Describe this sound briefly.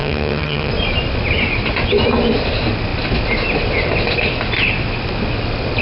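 A sheet of paper rustling and crinkling as it is folded and creased by hand into a paper airplane, in scattered soft crackles over a steady background hiss.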